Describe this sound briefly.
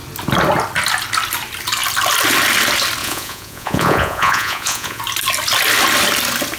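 Soapy wet sponges being squeezed and rinsed by hand in a sink of sudsy water, each squeeze a splashing, sloshing gush of water.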